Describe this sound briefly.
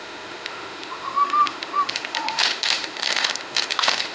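A 3x3 Rubik's cube being turned by hand: rapid plastic clicking and clacking of the layers as a sequence of moves is executed.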